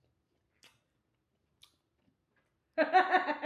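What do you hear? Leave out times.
A woman biting and chewing jerk chicken close to the microphone.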